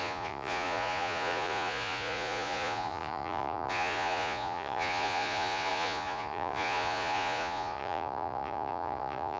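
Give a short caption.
Electric drive motor and gearbox of a Huina radio-controlled dump truck whirring with a steady gear whine. The whir swells and drops several times as the truck drives and manoeuvres, with light clicks.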